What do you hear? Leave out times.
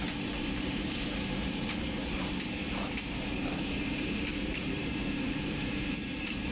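Steady machinery hum with a constant low tone, like an engine or motor running, with a few scattered sharp clicks and ticks over it.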